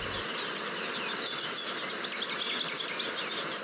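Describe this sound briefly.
Small birds twittering in quick, short high notes over the steady rush of river water.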